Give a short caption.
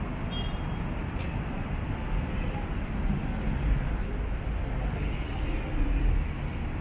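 Road traffic in a city street: cars and vans passing and idling at an intersection.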